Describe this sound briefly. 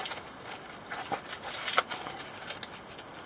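A black nylon knife pouch handled and opened by hand: irregular rustling and scraping of the fabric with scattered small clicks.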